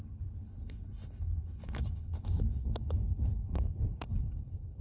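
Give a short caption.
Low, steady throbbing rumble with a handful of sharp clicks and knocks scattered through it, as a phone is handled and moved about at a car window.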